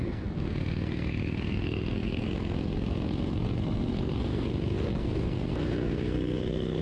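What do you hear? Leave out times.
Harley-Davidson touring motorcycle's V-twin engine running at road speed with wind noise. Its pitch rises under acceleration.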